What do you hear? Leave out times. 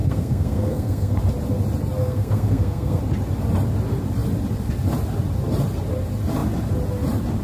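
A train hauled by a USATC S160 2-8-0 steam locomotive running, heard from an open carriage window: a steady rumble with repeated sharp clicks.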